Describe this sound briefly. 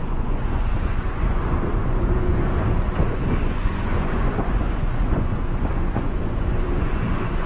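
The cabin sound of a BMW M140i being driven: its 3.0-litre turbocharged straight-six runs over steady road and wind noise.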